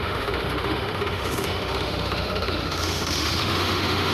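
Eicher 551 tractor's diesel engine running with a steady low beat as the tractor works to drive out of deep mud, its rear wheel stuck. It gets louder and harsher about three seconds in.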